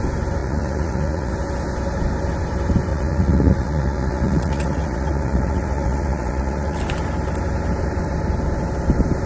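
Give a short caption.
An engine running steadily at idle, a constant low hum with an unchanging pitch.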